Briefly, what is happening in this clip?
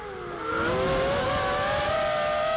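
Electric motors of a small radio-controlled aircraft whining, the pitch rising and falling with the throttle.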